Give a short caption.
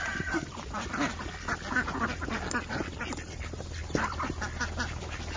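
A flock of domestic ducks, Muscovy and mallard-type, dabbling at wet grain mash in plastic basins: a constant rapid clatter of bills in the wet feed, with scattered quacking.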